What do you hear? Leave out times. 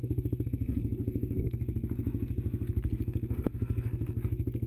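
Quad bike (ATV) engine running under load as it is ridden.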